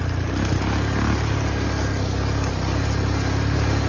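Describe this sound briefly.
An engine running steadily with a heavy low hum, with scattered rattles and knocks over it.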